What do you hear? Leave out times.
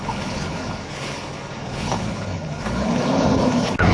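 A Case backhoe loader's diesel engine runs and revs up and down.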